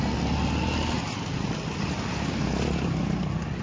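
Motorcycle engines running as the bikes ride through a shallow river, with water splashing around the wheels.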